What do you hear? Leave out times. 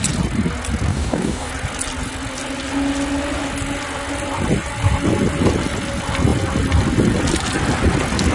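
Bicycle ridden along a concrete path: wind buffeting the microphone and a low rumble of tyres rolling, with scattered light clicks and rattles from the bike.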